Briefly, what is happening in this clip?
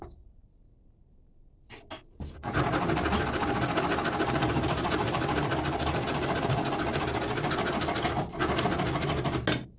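A flat hand file rasping along a thin wooden strip held against a metal block, in two long spells of filing, the first broken by short pauses. A few sharp knocks and taps from handling the tools come before it.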